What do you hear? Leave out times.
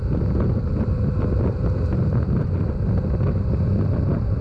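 Yamaha 689 cc parallel-twin motorcycle engine running steadily under way, with wind noise on the camera microphone.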